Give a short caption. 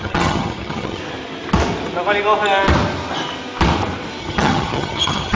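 Basketballs bouncing on a wooden gym floor: many irregular thuds throughout, with the sharp ring of an indoor hall, mixed with players' shouts and calls.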